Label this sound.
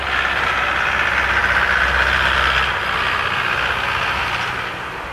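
steam locomotive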